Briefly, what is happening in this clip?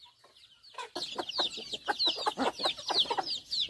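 A flock of chickens clucking and calling while they are fed.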